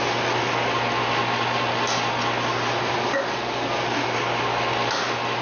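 Steady hiss and hum of a commercial kitchen's range and pots. Metal tongs and a pan clink once in the middle, then several times near the end as the fish fillet is carried to the stove and set in the pan.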